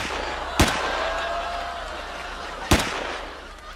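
Three pistol gunshots: two about three-quarters of a second apart at the start, a third about two seconds later, each trailing off in a long echoing tail.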